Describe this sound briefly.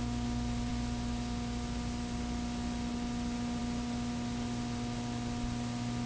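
Steady electrical hum with a layer of hiss. It never changes, with no other sound on top.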